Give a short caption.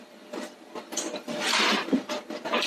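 Mouth sounds of someone tasting chili paste: soft lip smacks and clicks.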